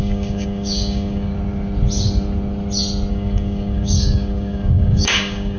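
A steady electrical hum, with soft hissy swishes about once a second, and one sharp metal clink about five seconds in as steel flat-bar pieces are handled.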